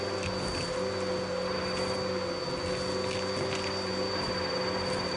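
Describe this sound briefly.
Bagless upright vacuum cleaner running steadily with a high motor whine, its crevice tool sucking up crushed debris from carpet.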